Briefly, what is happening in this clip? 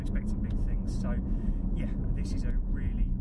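Steady cabin drone of a Porsche 718 Cayman GT4 on the move: its mid-mounted, naturally aspirated 4.0-litre flat-six running just behind the seats, mixed with road and tyre noise. A man's voice talks over it at times.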